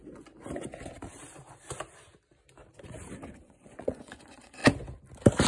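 Cardboard box and paper packaging being handled: irregular rustling, scraping and knocking, with a few loud thumps near the end.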